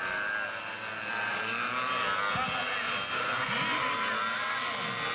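Several pee-wee mini racing motorcycle engines buzzing and revving together as they race, their pitches rising and falling in overlapping glides through the corners.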